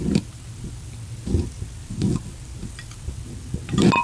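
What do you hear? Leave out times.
Wooden chopsticks stirring noodles in a ceramic pot: a few soft, quiet handling sounds.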